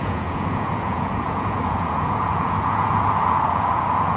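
Steady rumble and rush of an N700 series Shinkansen running at speed, heard from inside the passenger car.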